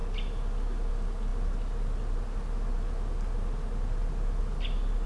Crnomelj, Slovenija - along Lahinja river